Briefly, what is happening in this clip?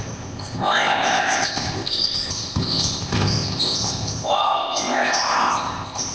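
Basketball game in a gymnasium: players shouting and calling out, with the basketball bouncing on the hardwood floor and a few sharp knocks, all echoing in the large hall.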